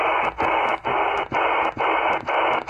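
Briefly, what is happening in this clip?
XHDATA D808 shortwave receiver in upper-sideband mode giving out band hiss as it is tuned up in quick steps.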